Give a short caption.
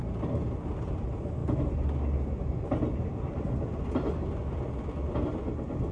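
KiHa 185 series diesel railcar heard from inside the car: the diesel engine runs steadily under power.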